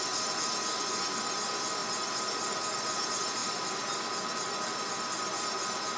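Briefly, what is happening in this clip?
Metal lathe running steadily with a constant high whine, its tool cutting an aftermarket Stihl MS 660 chainsaw cylinder.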